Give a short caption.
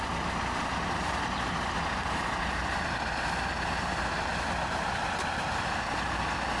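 Steady motor-vehicle noise from a truck running nearby, with slowly shifting tone.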